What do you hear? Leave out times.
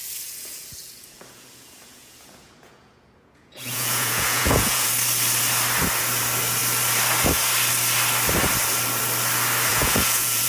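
Dyson Airblade V (HU02) hand dryer blowing a loud jet of air, with a steady hum and a thin whistling tone.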